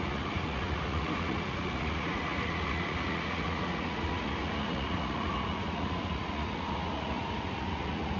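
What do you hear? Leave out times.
Meitetsu 5000 series electric train running at speed, heard from inside the passenger car: steady wheel and rail noise under the traction motor whine.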